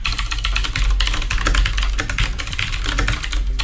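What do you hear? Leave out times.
Fast typing on a computer keyboard: a steady, irregular clatter of keystrokes.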